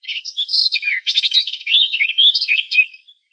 Sound effects > Animals
A recording of a Garden Warbler. Edited using RX11.
recording, nature, Garden, field, warbler, UK, birdsong, Bird